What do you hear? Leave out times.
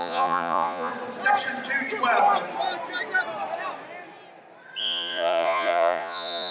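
Voices of coaches and spectators calling out in a large arena, with a few short high squeaks and sharp clicks during wrestling on the mat.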